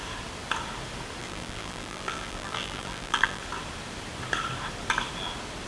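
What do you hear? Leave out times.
Pickleball rally: irregular sharp pops of paddles striking the plastic ball.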